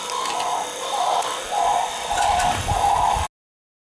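A bird calling faintly in a string of low, repeated notes, about two a second. The sound cuts off abruptly about three and a half seconds in.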